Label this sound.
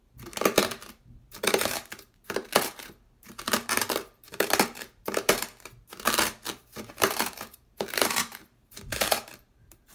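sand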